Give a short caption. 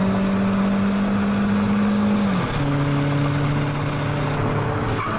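Car engine accelerating hard from a standing start and pulling through the gears, heard from inside the cabin.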